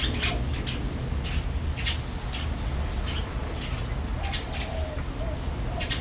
Birds singing, In front of the temple
Zoom H2n MS+XY
金門縣 (Kinmen), 福建省, Mainland - Taiwan Border